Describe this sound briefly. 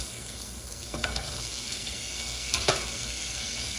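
Salted garlic-and-parsley butter melting and sizzling in a saucepan: a steady hiss with scattered light clicks and taps.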